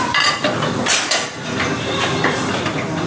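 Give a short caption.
Iron weight plates and a steel barbell clinking and clanking on a squat rack as they are handled: several sharp metallic clinks with a brief ring.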